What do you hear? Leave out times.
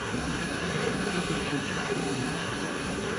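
Gas torch flame burning with a steady rushing noise, briefly quieter a few times, as aluminium filler rod is melted into a puncture in an aluminium refrigerator freezer cooling coil.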